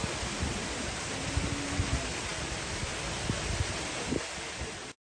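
Steady rushing and splashing of water in a polar bear's pool as the bear moves in it, with a few dull low knocks. The sound cuts off abruptly near the end.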